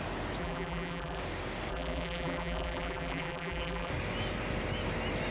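Steady mechanical drone with a low hum, as of a running engine or machine, with a few faint, short bird chirps in the second half.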